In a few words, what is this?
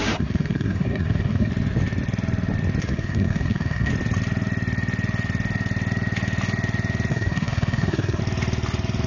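tractor engine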